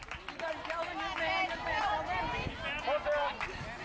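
Several voices talking and calling out over one another, a mix of background chatter and shouts, with a few sharp clicks among them.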